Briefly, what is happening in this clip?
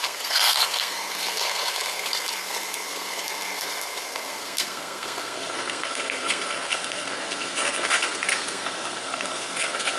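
A plastic piping bag being handled as its metal piping tip is changed: soft crinkling rustles with a few short clicks.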